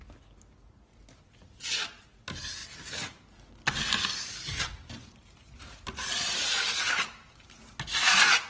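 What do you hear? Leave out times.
Scraping and digging out loose plaster along a crack with a metal putty knife and a pointed tool. It comes as many short scraping strokes.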